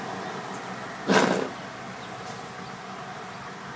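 A child blowing a raspberry against a toddler's skin: one short, buzzy blowing burst about a second in, lasting about half a second.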